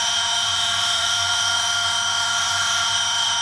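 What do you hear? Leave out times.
Electric motor of a friction-test rig running steadily, its shaft turning against a metal test sample pressed on it by a 1 kg lever load in engine oil: metal-on-metal friction under load. The motor's hum sits under a steady high-pitched whine that holds constant throughout.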